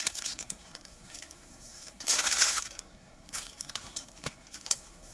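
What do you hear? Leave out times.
Trading-card pack wrappers and box packaging being crinkled and torn open by hand, in short bursts.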